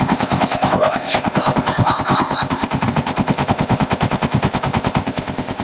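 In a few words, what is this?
boat engine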